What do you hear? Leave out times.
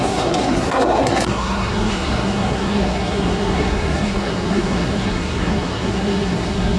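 Aerosol spray paint can hissing in short bursts, over a steady hum.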